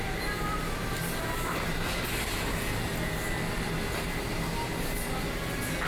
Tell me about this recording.
In the restaurant, Binaural recordings, Zoom H4n+ Soundman OKM II